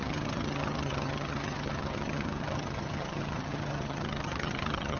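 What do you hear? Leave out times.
Fire-and-rescue helicopter hovering close overhead during a winch rescue: steady, loud rotor and turbine noise with a low, even beat of the blades.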